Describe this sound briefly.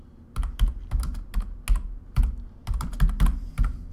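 Typing on a computer keyboard.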